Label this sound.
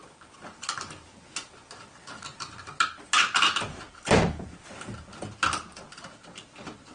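electrical box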